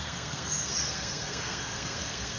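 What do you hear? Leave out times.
Outdoor ambience: a steady low hum with a few short, high bird chirps, some falling in pitch, scattered through it.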